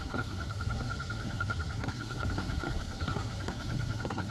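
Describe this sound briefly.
Airflow rushing steadily past a glider's cockpit. Over it the audio variometer beeps.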